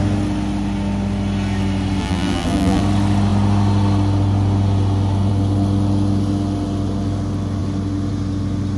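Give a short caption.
Ferris commercial mower's engine running steadily under mowing load.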